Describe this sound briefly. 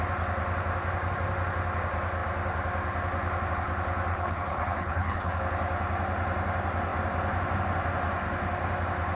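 A motor engine running steadily and loudly.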